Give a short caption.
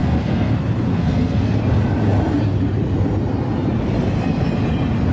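Norfolk Southern freight train: the diesel locomotives' engine drone grows louder as they approach.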